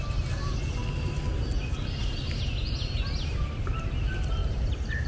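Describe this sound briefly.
Small birds chirping and trilling over a steady low rumble.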